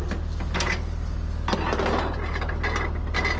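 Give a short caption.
Steady low hum of an idling diesel truck engine under scattered metallic clicks and clanks of flatbed strap-winch hardware being worked as cargo straps are set, the clicks coming in clusters.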